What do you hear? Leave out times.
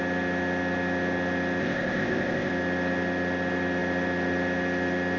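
Rans Coyote ultralight's engine and propeller running in cruise flight, heard from inside the cockpit as a loud, steady drone.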